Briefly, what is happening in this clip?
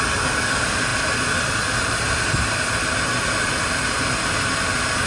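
Butane micro torch burning with a steady hiss of its jet flame.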